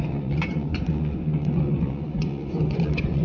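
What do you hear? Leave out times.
Cabin noise of an Airbus A320 taxiing after landing: a steady low hum and rumble from the engines at idle, with scattered light clicks and rattles.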